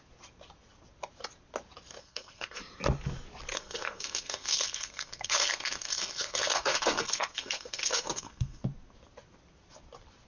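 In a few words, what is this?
card pack wrapper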